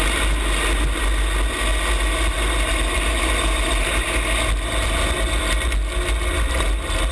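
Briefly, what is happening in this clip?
Junior dragster's single-cylinder engine running as the car rolls, under a heavy low rumble.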